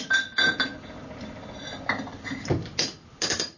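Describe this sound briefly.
Metal lathe cutting a steel tube.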